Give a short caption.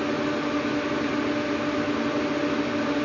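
Ventilation fan running: a steady low hum over an even rushing hiss, with no change throughout.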